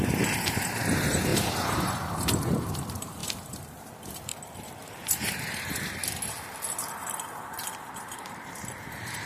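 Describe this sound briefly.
Footsteps of a person walking on a paved path, mixed with rustling and handling noise from a hand-held phone.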